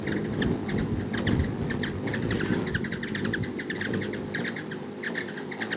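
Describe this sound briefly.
Hummingbirds hovering close, their wings humming and whirring.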